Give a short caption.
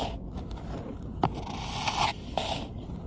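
Sewer inspection camera's push cable being pulled back, scraping and rustling in uneven bursts.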